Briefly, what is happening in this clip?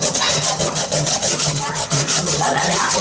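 Sandpaper rubbed by hand on the outer wall of a small metal pot.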